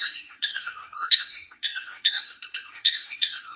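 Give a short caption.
Cockatiel singing: a continuous string of short whistled notes, many sliding up in pitch, repeated over and over in phrases.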